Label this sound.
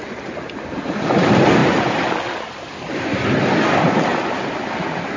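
sea waves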